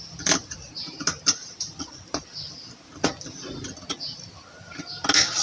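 Tailor's shears and hands working coat fabric and haircloth for trimming: faint rustling with a few scattered light clicks, the sharpest about five seconds in.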